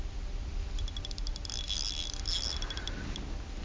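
Rapid metallic clicking from a spinning reel for about two seconds, starting a second in: the drag giving line as the snagged lure is pulled, just before the line breaks.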